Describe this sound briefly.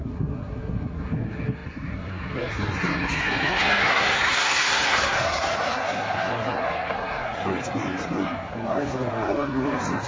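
Turbine-powered radio-controlled Jet Legend F-16 model jet in flight: a high, steady turbine whine.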